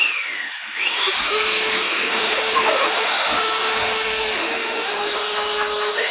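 Vacuum cleaner running: its motor comes up about half a second in, then runs steadily with a high whine over a rushing hiss.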